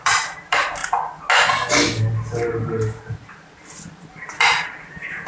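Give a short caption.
A metal spoon scraping and clinking against a plate, in a series of short strokes, as the last bits of food are scooped up.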